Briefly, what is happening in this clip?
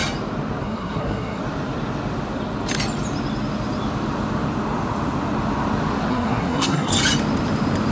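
HST (InterCity 125) diesel power car approaching slowly, its engine running with a steady drone that grows louder as it comes closer.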